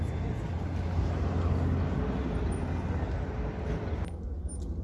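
Steady low rumble of background vehicle noise with a hiss over it; the hiss drops away suddenly about four seconds in.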